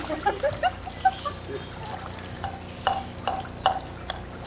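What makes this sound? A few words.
water splashing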